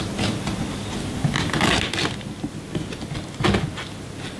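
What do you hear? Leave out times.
Packing tape being picked at and peeled off a cardboard shipping box by hand: scattered scratches and crackles.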